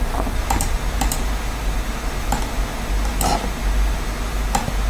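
Computer mouse button clicking: several short, sharp clicks spaced irregularly, some in quick pairs, over a low steady hum.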